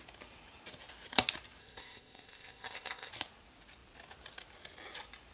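Scissors snipping through thin cereal-box cardboard: a handful of short, sharp cuts, the loudest about a second in.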